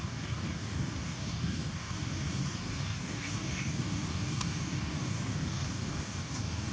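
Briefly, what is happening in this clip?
Outdoor background noise.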